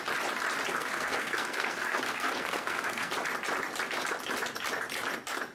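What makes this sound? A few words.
applause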